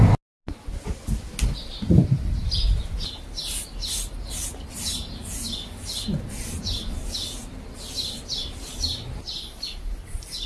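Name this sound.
bird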